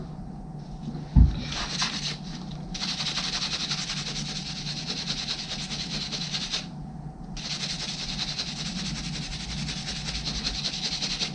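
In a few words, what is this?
metal tool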